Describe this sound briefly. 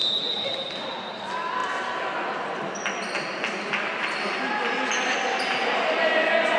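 Basketball game sounds echoing in a sports hall: a ball bouncing on the hardwood court and voices shouting.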